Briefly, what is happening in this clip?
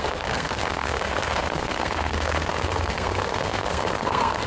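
Rain pattering steadily on a surface close to the microphone, a dense even crackle of drops.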